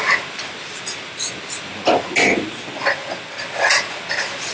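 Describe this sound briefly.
Scattered handling noises at a desk: short clicks, knocks and rustles.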